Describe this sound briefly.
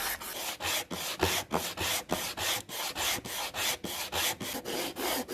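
A hardwood block with light inlay strips rubbed back and forth by hand on a sheet of coarse sandpaper.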